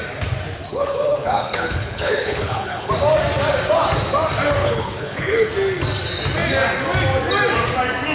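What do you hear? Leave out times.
Basketball bouncing on a hardwood gym court during play, amid overlapping shouts and chatter from players and spectators, echoing in a large hall.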